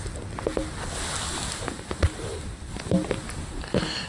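A few short, sharp clicks and knocks at irregular intervals over a quiet background: handling sounds close to the microphone.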